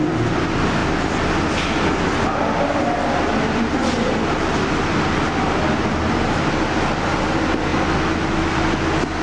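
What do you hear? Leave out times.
Steady, loud background noise with a constant low hum and hiss throughout, of a mechanical, traffic-like kind.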